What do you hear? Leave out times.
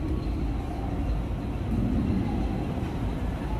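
Heavy truck's diesel engine running close by, a loud steady low rumble.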